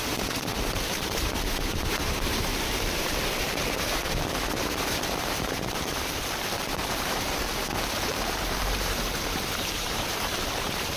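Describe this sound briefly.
Heavy rain falling on leaves and wet ground.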